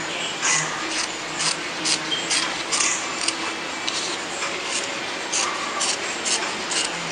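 Scissors cutting fabric: a faint, irregular run of short snips.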